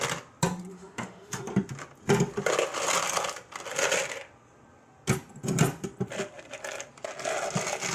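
Ice clattering and rattling as it is tipped from a plastic bowl into a plastic pitcher, in several bursts with a short pause about halfway through.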